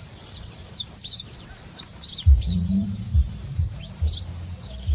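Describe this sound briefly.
Saffron finch calling.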